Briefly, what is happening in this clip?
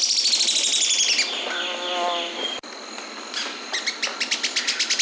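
Sharp-tailed streamcreeper (João-porca, Lochmias nematura) singing: long, very fast, dry trills of high notes that run on almost without a break.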